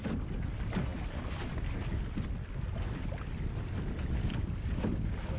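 Gusting wind buffeting the microphone of a camera on a wooden sailing dinghy under way, with water rushing and splashing along the hull.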